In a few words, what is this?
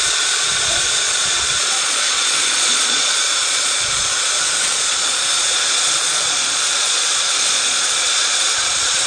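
steam locomotive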